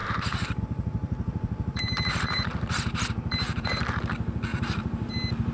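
WLToys 12428 RC truck driving on asphalt: its brushed electric motor and gears whine in surges as the throttle comes and goes, over a fast, steady buzzing rattle from the drivetrain and chassis.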